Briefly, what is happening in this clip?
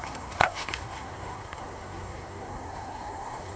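Steady outdoor background noise with a low hum, broken by a few sharp clicks.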